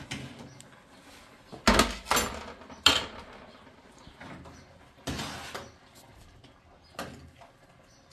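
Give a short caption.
Kitchen clatter of a spoon and ladle knocking and scraping against a cooking pot and plates as food is dished out: irregular clinks and scrapes.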